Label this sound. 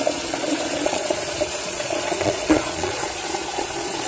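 running water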